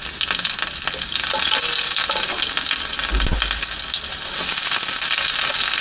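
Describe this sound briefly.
Whole spices (bay leaves, green chillies, cumin, cardamom, cinnamon, cloves, star anise) hitting hot oil in a stainless steel kadai, sizzling and crackling.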